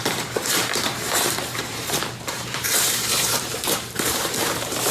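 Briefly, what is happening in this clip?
White plastic poly mailer crinkling and crackling in the hands as it is pulled open, irregular and continuous.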